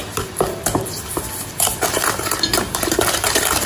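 Wooden spoon stirring mashed banana in a stainless steel bowl: a run of quick, irregular taps and scrapes of the spoon against the metal.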